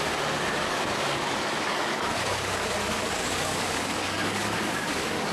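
Steady wind noise on the microphone over the low hum of road traffic.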